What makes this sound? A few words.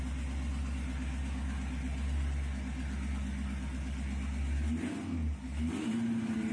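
car engine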